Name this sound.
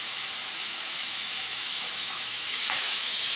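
frying food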